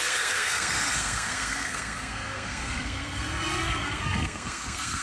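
Small brushless RC rally car, the MJX Hyper Go 14303, on a flat-out speed run on a 2S battery: its motor and drivetrain whine, falling in pitch, then rising again before cutting off about four and a half seconds in, with tyre noise loudest near the start.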